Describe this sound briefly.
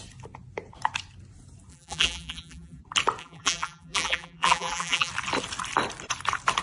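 Candy being worked in a granite mortar and pestle.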